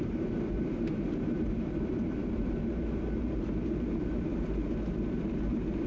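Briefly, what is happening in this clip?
Steady cabin noise inside a Boeing 737-800 on the ground: the hum of its CFM56 jet engines at low power mixed with air-conditioning hiss, with a faint steady whine above.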